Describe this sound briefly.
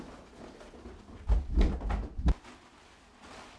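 Cardboard and shredded paper rustling as they are handled.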